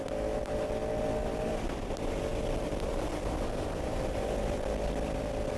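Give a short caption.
Bajaj Pulsar RS200 single-cylinder engine running at a steady cruise inside a road tunnel, with wind rush on the rider's microphone.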